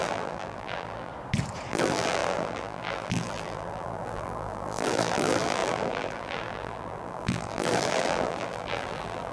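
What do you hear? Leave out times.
Zeus Fireworks Twister, a large-bore 36-shot vertical-firing aerial barrage, firing shots from its tubes.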